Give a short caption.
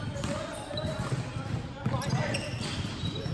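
Basketball game play in a large, echoing indoor hall: a basketball bouncing on the hardwood court, with players calling out.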